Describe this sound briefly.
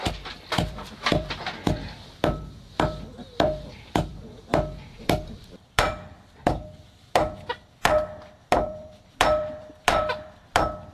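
Repeated blows of a hand striking tool.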